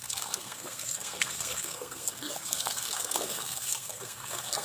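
Hands sloshing through shallow muddy water, feeling for fish among rice stalks: a steady run of small splashes and gurgles.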